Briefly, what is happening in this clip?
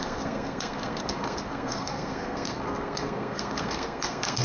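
Scissors cutting through brown pattern paper in irregular short snips, with paper rustling and crinkling as the cut pieces are spread apart.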